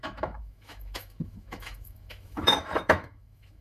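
Glass oil bottles being handled and set down: a string of light clicks and clinks, with a louder clatter about three seconds in.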